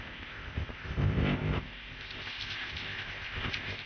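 Wind buffeting an outdoor nest-camera microphone: a steady low rumble with a stronger gust about a second in. In the second half, faint scattered clicks and crackles.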